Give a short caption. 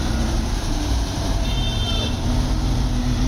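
Diesel engine of a loaded six-wheel dump truck running steadily as the truck passes, a continuous low drone.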